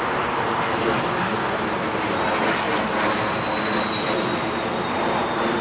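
Steady noise of distant vehicle traffic, with a long, thin, high whine that slowly falls in pitch and a few short, high, falling chirps.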